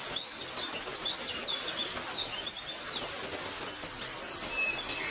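Steady rain hiss with birds chirping over it: a flurry of short, high calls in the first half and a few more near the end.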